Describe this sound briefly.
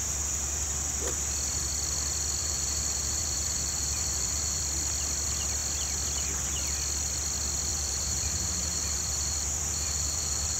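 Insect chorus of crickets trilling steadily. A high, even trill stops and restarts several times over a continuous higher buzz.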